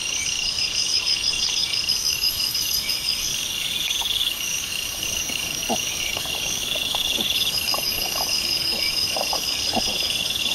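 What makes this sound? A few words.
insects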